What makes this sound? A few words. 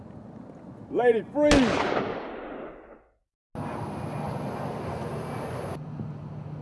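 gunshot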